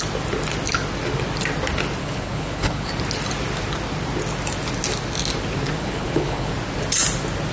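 A person eating a chicken wing with their hands: quiet, scattered mouth clicks and smacks of chewing and sucking the meat, with one louder click about seven seconds in.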